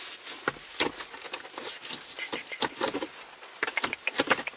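Plastic trim clips of a car's shift boot surround being pressed into the center console by hand, a string of irregular clicks and small knocks as they snap into place, with several close together about three and a half seconds in.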